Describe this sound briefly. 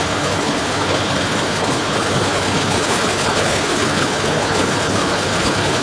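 Mattison rotary knife lathe running, its spinning knife cutterhead shaping a pine spindle blank: a steady machine hum with several held pitched tones over a hiss.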